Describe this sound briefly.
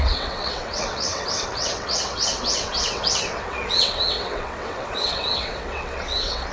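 Forest birds singing.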